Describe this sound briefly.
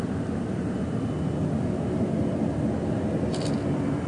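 Distant Fokker 50 twin turboprop engines running with the airliner lined up at the runway end, a low rumble that slowly grows louder.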